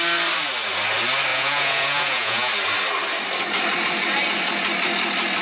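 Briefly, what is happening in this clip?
Husqvarna 110 two-stroke chainsaw idling steadily between cuts.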